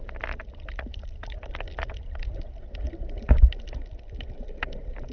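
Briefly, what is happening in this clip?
Water heard through a camera held underwater.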